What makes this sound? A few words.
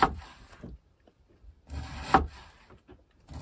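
knife chopping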